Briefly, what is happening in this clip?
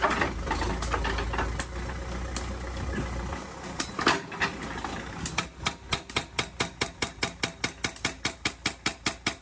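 Backhoe loader's diesel engine running with a hydraulic breaker hammer working into rock, with irregular knocks and scraping from the chisel and rubble.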